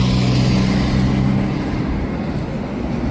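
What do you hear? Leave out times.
A large vehicle passing close by and moving away.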